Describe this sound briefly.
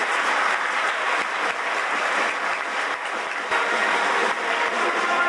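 Crowd applauding, a dense even clapping.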